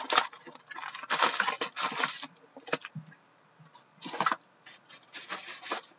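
Cardboard hobby box being opened and foil-wrapped trading-card packs handled: irregular bursts of crinkling and rustling, the longest about a second in, dying away near the end.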